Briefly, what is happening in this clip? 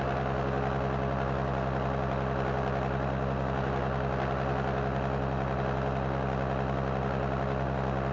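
The engine of a 6820 being started.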